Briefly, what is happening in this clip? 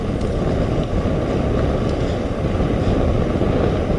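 Wind rushing over the microphone of a camera on a moving bicycle: a steady low rumble.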